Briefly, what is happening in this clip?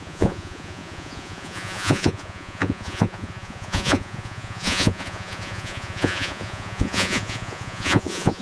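Large kitchen knife chopping a red cabbage on a wooden cutting board.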